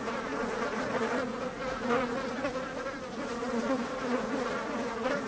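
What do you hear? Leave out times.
A steady low buzz that wavers slightly in loudness and carries on without a break.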